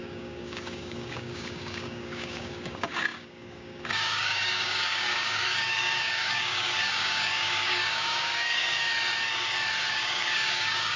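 An electric angle grinder cuts in about four seconds in and runs loud and steady, its motor whining at an even pitch as it scours loose rust off steel leaf-spring leaves ahead of sandblasting. Before that there is a quieter stretch of faint steady hum.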